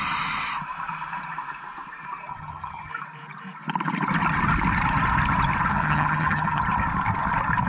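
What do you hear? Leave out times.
Scuba regulator breathing heard underwater.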